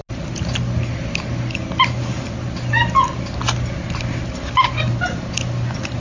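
Capuchin monkey giving short, high squeaky chirps several times, faint, with scattered soft clicks between them.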